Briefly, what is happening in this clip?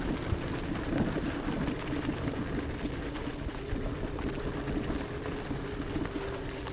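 Electric scooter riding along a leaf-covered dirt trail: a steady rush and rattle of tyres on the rough ground.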